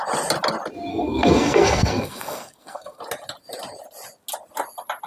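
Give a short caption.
Ratcheting screwdriver clicking rapidly as it tightens the worm-drive clamp on a washing machine's rubber drain hose, with a scrape or two.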